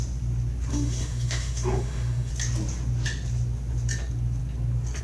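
Soft scattered taps and rustles of people moving on a carpeted floor, over a steady low hum that pulses evenly.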